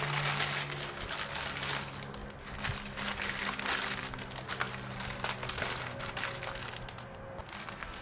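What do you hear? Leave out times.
Clear plastic bags around a stack of phone cases crinkling and rustling as they are handled and laid out on a desk, in irregular bursts that come and go.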